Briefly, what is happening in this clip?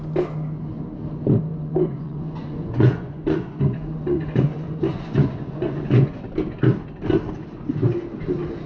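Mountain coaster sled running along its steel rail.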